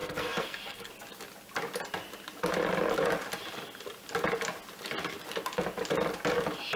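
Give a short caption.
Immersion (stick) blender mixing lye solution into oils in a stainless steel pot for cold process soap.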